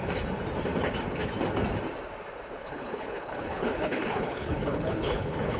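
Kobelco SK500LC crawler excavator at work: its steel tracks clank and squeal over an engine rumble, with irregular metallic knocks throughout.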